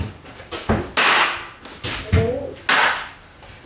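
Hard whacks of a wooden paddle and a shovel swung at a hanging target, about five hits roughly a second apart, the two loudest trailing off briefly.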